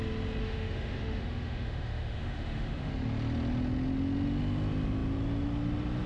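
Motorcycle engine running under way over a steady rushing noise. Its pitch sags slightly in the first half, then climbs steadily from about halfway as the bike accelerates.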